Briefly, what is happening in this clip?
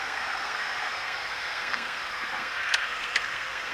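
Steady engine and airflow noise inside the cabin of a Piper PA-28 light aircraft in descent on approach.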